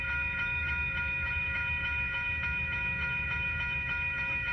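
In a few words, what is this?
crossing bell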